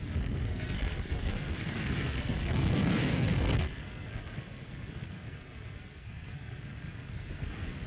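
Wind buffeting the nest-cam microphone in gusts, with a strong gust about two to three and a half seconds in that stops abruptly.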